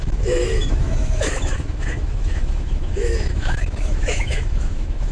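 Loud, steady rumble of a moving ambulance, heard from inside the patient compartment with the rear door open. A woman's short sobbing cries break over it several times.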